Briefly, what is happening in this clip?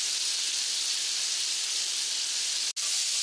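Chicken wings and tenders frying in hot fat in a cast-iron skillet: a steady, even sizzle.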